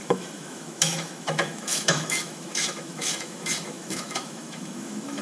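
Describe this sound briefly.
Ratcheting wrench clicking in quick, even strokes as a nut at the lower ball joint is backed off.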